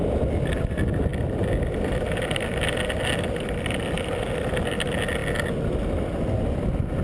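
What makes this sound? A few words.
longboard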